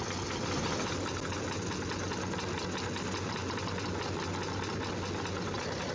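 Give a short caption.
Diesel engines of several hydraulic crawler excavators running together as they dig, a steady, unbroken engine noise.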